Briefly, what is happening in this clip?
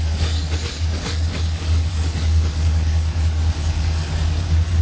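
Freight train rolling past close by: railcar wheels clicking over the rail joints under a deep, steady rumble, with a thin high wheel squeal.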